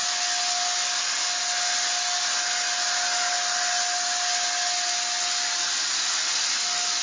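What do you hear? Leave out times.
Wagner 150 electric paint sprayer running steadily while spraying paint: a constant rush of air with a steady whine over it.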